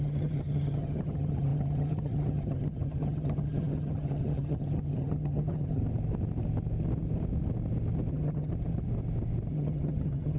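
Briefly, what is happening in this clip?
Indian motorcycle's V-twin engine running steadily at road speed, under heavy wind rumble on the microphone.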